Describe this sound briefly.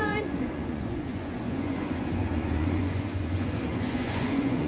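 Metal shopping trolley rolling over a concrete floor: a steady rattling rumble from its wheels and wire frame.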